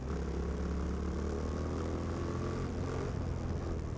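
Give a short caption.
Single-cylinder four-stroke Briggs & Stratton Animal kart engine, heard from on board a caged dirt-track kart, running hard on the track. Its pitch rises and falls as the throttle comes on and off through the laps.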